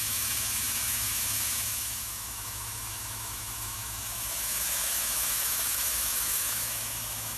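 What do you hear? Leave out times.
Cut potato fries frying in hot vegetable oil in a frying pan.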